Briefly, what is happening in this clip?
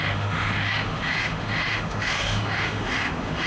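Crow cawing faintly and repeatedly.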